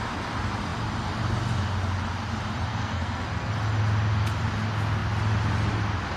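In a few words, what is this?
traffic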